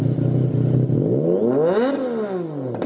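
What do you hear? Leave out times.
Yamaha MT-09 Tracer's 847 cc inline-three engine idling and being revved in short throttle blips, each one rising and falling. It runs first through the stock exhaust, with three revs.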